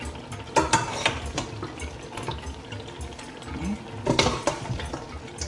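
Pieces of cooked meat being dropped by hand into a stainless steel pot of wet egusi stew, with a few short knocks and wet splashes a little under half a second in and again about four seconds in.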